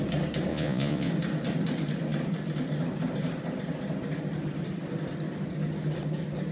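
Homemade magnet-driven crankshaft machine with a heavy flywheel, turned by a small electric motor, running steadily: a constant hum with a quick regular ticking, about four ticks a second, that fades about two and a half seconds in.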